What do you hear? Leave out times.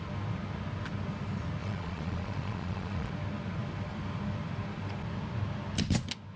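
Nail gun firing nails through wooden trim strips to pin down rattan panels.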